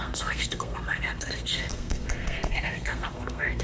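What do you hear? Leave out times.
Close-up whispering with soft clicks and taps from a fragrance bottle being handled.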